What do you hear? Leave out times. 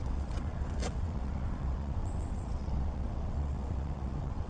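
Outdoor background: a steady low rumble with a few short, high bird chirps and some faint clicks.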